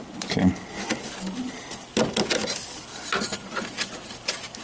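A few light, sharp clicks and taps: hands handling the plastic Jones plug connectors and wiring of an electromechanical pinball machine.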